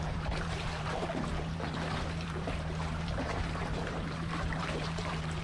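Seawater washing and trickling among shoreline rocks at low tide, a steady rushing wash with a constant low hum beneath it.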